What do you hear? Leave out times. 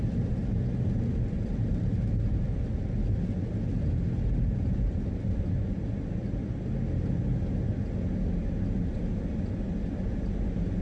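Steady low rumble of a car driving on a wet road, heard inside the cabin: engine hum and tyre noise on wet tarmac.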